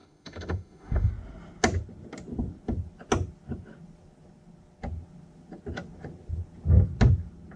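Irregular small metallic clicks and knocks of a 3 mm Allen wrench turning out the bolts that hold an exhaust fan to a 3D printer's frame.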